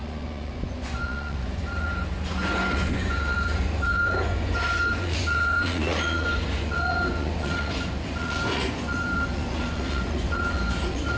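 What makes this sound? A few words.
backup alarm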